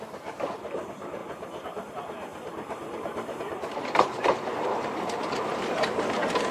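Small narrow-gauge steam locomotive running slowly past, its steam and running noise getting louder as it nears. Two sharp clacks come about halfway through, followed by a run of lighter clicks.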